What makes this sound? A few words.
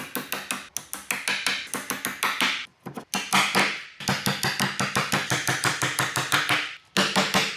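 hammer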